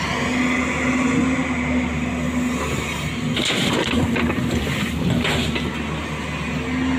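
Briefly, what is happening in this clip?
Diesel engines of a JCB tracked excavator and a dumper running steadily.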